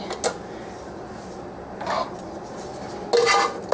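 Metal kitchenware clattering: a saucepan and utensil knocking against each other with a few light taps, then a louder scraping clatter and a sharp ringing clank near the end.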